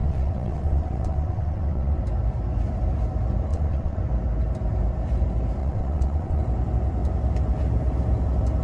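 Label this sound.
truck engine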